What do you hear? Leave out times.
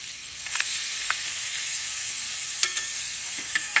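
Redfish fillets sizzling steadily in hot butter and oil in a stainless steel skillet as they blacken. A metal spatula clicks and scrapes against the pan a few times as the fillets are turned.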